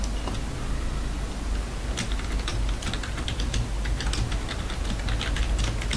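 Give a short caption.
Typing on a computer keyboard.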